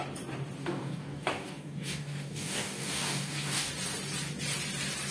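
Kitchen handling sounds: a few knocks and clatters of items at the sink and counter, then rustling from about two and a half seconds in, over a steady low hum.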